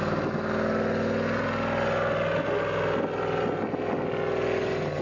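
Range Rover P38's engine running hard at high, nearly steady revs as the 4x4 climbs a steep grassy slope under load, dropping away right at the end.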